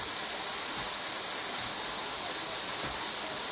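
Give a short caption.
Steady rushing noise like running water.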